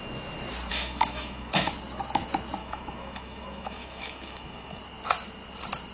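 Light clicks and taps of small metal parts and hand tools being handled, with one sharper clack about one and a half seconds in.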